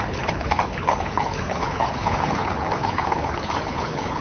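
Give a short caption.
Hooves of several horses walking on a paved street, a steady irregular clip-clop of many overlapping strikes.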